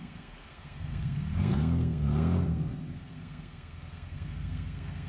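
Toyota Land Cruiser's 4.5-litre EFI engine under load as the 4x4 crawls over rocks, revving up twice about two seconds in, then settling back to a steady low run.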